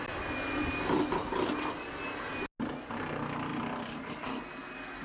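Continuous power-tool noise from breaking up a hard concrete floor, with a steady high whine over it. The sound drops out for a moment about two and a half seconds in.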